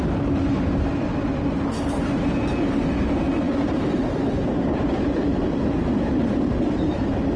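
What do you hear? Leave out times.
Freight train cars rolling past on steel wheels: a steady rumble with the clickety-clack of the wheels on the rails.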